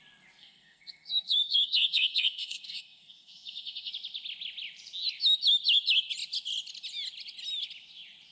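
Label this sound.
songbird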